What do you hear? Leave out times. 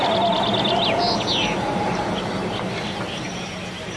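Birds chirping.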